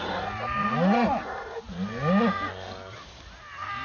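British White cattle bellowing: three short calls, each rising and then falling in pitch, about a second apart, over a lower steady lowing from other cows. The herd is worked up over an old cow hide hanging on the hay ring.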